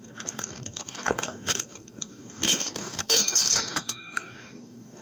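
Small objects being handled in a cardboard box: a few light clacks and knocks, then a short run of metallic clinks with a brief ringing tone a little past the middle.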